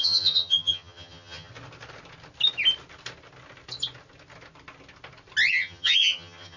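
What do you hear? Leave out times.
Cockatiels giving short chirping calls that slide down in pitch.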